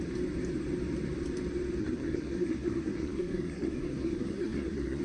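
Steady jet airliner cabin noise heard from inside the cabin on the ground: engines at idle and cabin air giving a constant low rumble and hum.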